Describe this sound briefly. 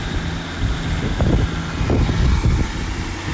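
A Class 150 and a Class 143 Pacer diesel multiple unit pulling away, their underfloor diesel engines running under power with a steady drone, with wheel and track noise.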